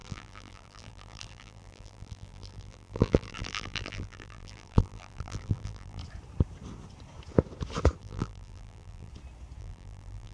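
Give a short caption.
Staffordshire bull terrier panting in bursts, with a few sharp knocks between them.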